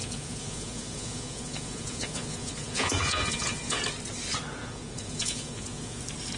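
Bread frying in butter in a frying pan, sizzling gently and steadily. A short clatter of handling comes about three seconds in, with a few light clicks after it.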